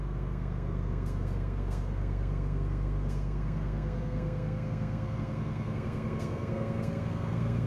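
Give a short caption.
Scania N320UB city bus's diesel engine running under changing load, its note shifting several times as the ZF automatic gearbox changes gear.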